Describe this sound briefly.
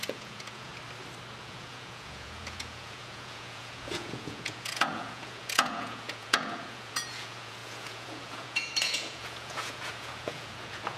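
Ratchet wrench loosening a gearbox drain plug: scattered metallic clicks and clinks of the tool against the plug and casing, with a few short runs of ratchet clicking, over a steady low hum.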